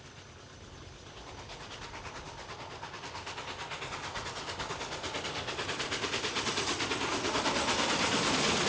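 Steam locomotive 423.0145 approaching under steam, its exhaust beats in a fast, even rhythm. The beats grow steadily louder as it nears and are loudest near the end.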